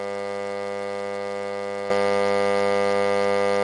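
A loud, steady, low-pitched electrical buzz: a glitch in the video call's audio. It jumps louder about two seconds in.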